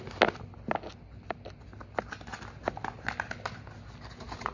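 Paper seed packet being handled and opened: irregular crinkling with many small, sharp clicks of paper.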